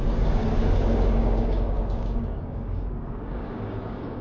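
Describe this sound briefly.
A motor vehicle passing.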